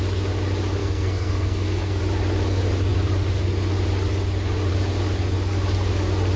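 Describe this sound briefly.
Speedboat engine running steadily at speed, a deep, even drone, with the rushing of the churned wake behind the boat.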